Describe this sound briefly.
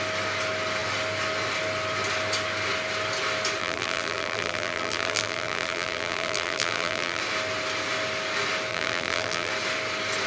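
Electric motor running a homemade plastic pelletizing machine through a belt and reduction gearbox: a steady machine hum with a steady whine.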